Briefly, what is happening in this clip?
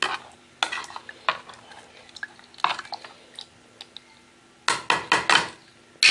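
A spoon stirring spice-topped pickle water in a plastic jar, knocking and scraping against the jar's sides in irregular clicks.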